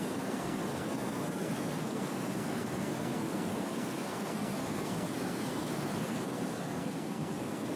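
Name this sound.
river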